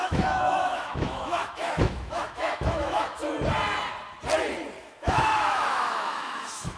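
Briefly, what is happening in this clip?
Kapa haka group performing a haka.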